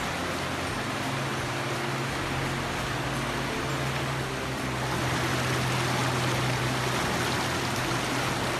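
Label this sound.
river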